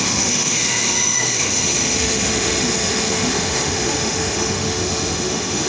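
Freight train wagons rolling along the track: a steady rolling rumble with high ringing wheel tones that are strongest in the first couple of seconds, the whole sound slowly getting quieter.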